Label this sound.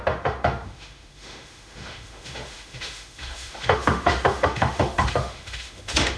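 door knock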